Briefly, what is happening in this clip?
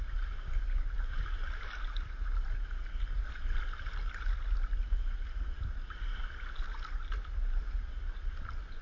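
Sea water sloshing and gurgling around a camera held at the surface, heard muffled under a steady low drone.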